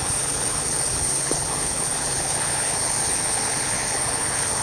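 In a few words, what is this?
crickets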